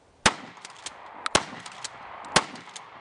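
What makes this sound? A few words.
shotgun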